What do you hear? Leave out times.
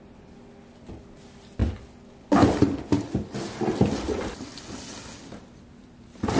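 Rustling and scraping of flocked artificial Christmas tree branches being handled and pushed into a cardboard box. A few separate knocks come first.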